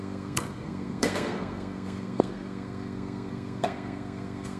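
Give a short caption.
Baseball batting practice: sharp knocks of the bat on the ball and of balls hitting the cage, several in a row.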